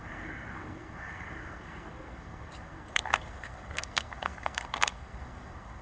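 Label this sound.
crow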